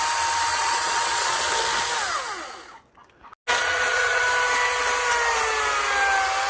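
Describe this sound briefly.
EGO 18-inch battery-powered chainsaw running in several separate bursts, each spinning up to a steady high electric whine and winding down as the trigger is released, with the chain cutting through wood.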